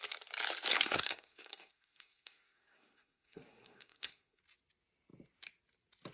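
Foil trading-card pack wrapper crinkling and tearing as the cards are pulled out of it, dense for about the first second and a half. After that only a few faint ticks and rustles as the stack of cards is handled.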